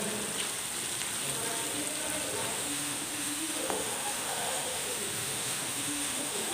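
Chopped onions frying in oil and butter in a nonstick pan, a low steady sizzle, stirred now and then with a wooden spatula.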